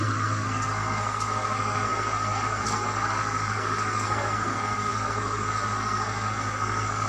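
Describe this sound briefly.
Mini excavator's engine running steadily at a constant speed, a low hum with a thin steady whine above it.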